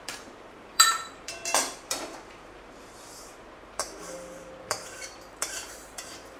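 Metal wok and steel utensils clinking and knocking as a pan gripper lifts the wok and the dry-roasted fenugreek seeds are tipped and tapped out into a small steel plate. A series of irregular clinks, one about halfway through leaving a short ringing tone.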